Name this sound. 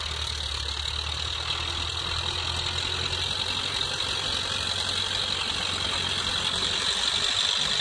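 tractor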